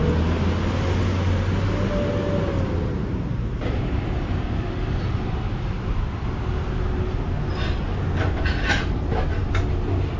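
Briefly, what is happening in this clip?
Steady rumble of a passenger shuttle on the move, heard from on board.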